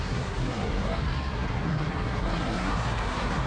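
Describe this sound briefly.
City street traffic: cars and other vehicles passing with a steady engine rumble and tyre noise.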